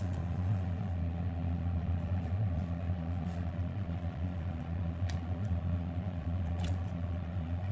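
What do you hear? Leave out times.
A steady low rumble with a hum.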